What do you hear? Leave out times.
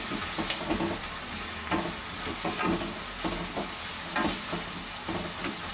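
Chopped onion sizzling in melted butter in a stainless steel frying pan as it is stirred: a steady sizzle with scattered sharp crackles and scrapes.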